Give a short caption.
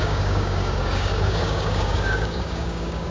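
Heavy bulldozer's diesel engine running steadily under work, with short high-pitched beeps now and then.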